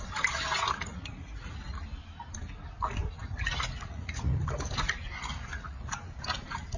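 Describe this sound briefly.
Water splashing and sloshing in a washbasin as hands scoop it over a baby monkey being bathed, with irregular small splashes and drips.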